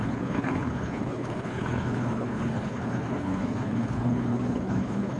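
A motor running steadily with a low, pitched hum whose tone shifts in the second half.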